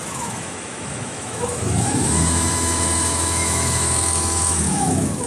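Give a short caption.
Richpeace automatic sewing machine with a 360° rotating head stitching heavy jacket material.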